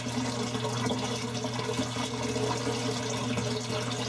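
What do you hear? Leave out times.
Aquarium filter running: a steady rush of circulating water over a low, even hum.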